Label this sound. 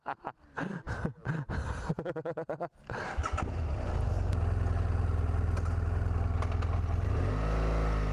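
motorcycle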